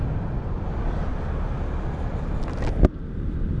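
Motorcycle engine humming steadily under wind and road hiss while riding in traffic. A single sharp click about three seconds in, after which the hiss gets quieter.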